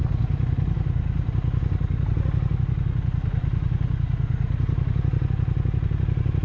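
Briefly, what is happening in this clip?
Triumph Speed Twin 1200's parallel-twin engine running steadily on a rough dirt track, with an even, rapid pulse of firing strokes.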